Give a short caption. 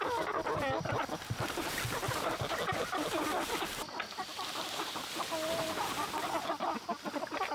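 A flock of chickens clucking inside a mobile coop while it is being moved, with many short calls overlapping throughout.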